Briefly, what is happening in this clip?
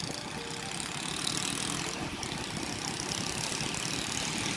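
Moving car: steady engine hum with tyre and wind noise, and louder rushes of passing traffic a few times.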